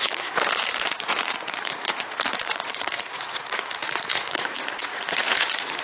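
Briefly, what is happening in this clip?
Clear plastic packaging sleeve crinkling and rustling in irregular bursts as a replacement camcorder LCD screen is unwrapped from it by hand.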